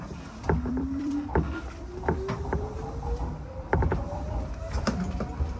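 Hanshin 5001-series electric train's traction motors whining in one steadily rising tone as the train accelerates, heard from inside the car, with the wheels knocking over rail joints and a low running rumble.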